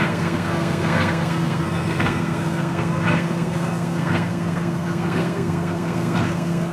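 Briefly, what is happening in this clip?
Volvo BM S830 combine harvester running while harvesting barley: a steady engine and drive hum.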